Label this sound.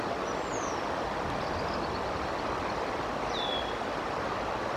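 wind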